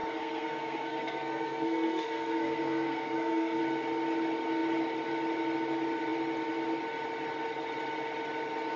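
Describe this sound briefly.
Metal lathe running at about 280 RPM with a diamond knurling tool's hardened wheels rolling against the turning metal workpiece: a steady machine hum with several held whining tones.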